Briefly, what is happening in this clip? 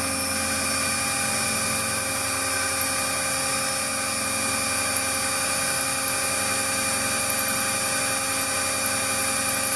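Milling machine, driven by a 1.5 kW synchronous motor through a 1:3 planetary gearbox, cutting a slot to full 16.5 mm depth with a 12 mm end mill.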